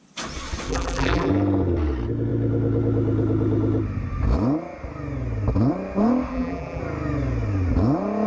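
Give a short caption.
A 2014 Nissan GT-R's twin-turbo V6 accelerating hard, heard at the tailpipes. The revs climb and fall repeatedly with each upshift. Later a steady, slowly rising drone in a high gear is joined by wind and road noise at speed. The sound cuts between the stock exhaust and the catless, straight-piped Armytrix exhaust.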